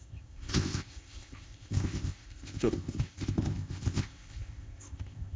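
Junglefowl rooster's feet crunching and rustling dry leaf litter as it walks: a soft step about half a second in, then a run of several steps between one and a half and four seconds in.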